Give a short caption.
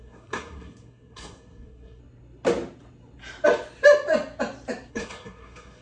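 Eating sounds at a dining table.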